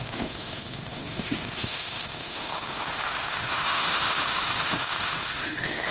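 Flatbread dough sizzling in oil on a hot griddle over a wood fire, a steady crackling hiss. Near the end there is a short knock as a steel plate is set over the bread to cover it.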